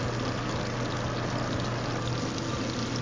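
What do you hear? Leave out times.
Flour-dredged mangrove snapper fillets frying in olive oil in a nonstick pan: a steady sizzle, with a low hum underneath.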